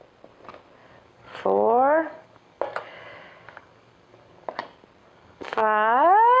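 A woman's voice in two drawn-out, wordless sung or hummed notes, each sliding up and back down, about one and a half seconds in and again near the end. Between them come a few light clicks of a measuring cup scooping flour from a plastic bin.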